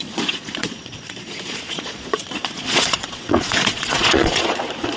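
Dry twigs and leaf litter crackling and rustling as someone pushes through brittle undergrowth on foot. There is a sharp snap about a second in, and the rustling grows denser in the second half.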